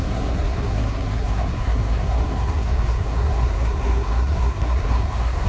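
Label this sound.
car engine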